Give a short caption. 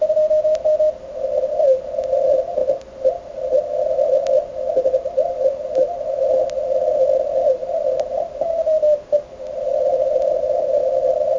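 Morse code (CW) signals received on an Icom IC-7600 HF transceiver and played through a speaker: a single beeping tone of about 600 Hz, keyed on and off, heard through a narrow CW filter.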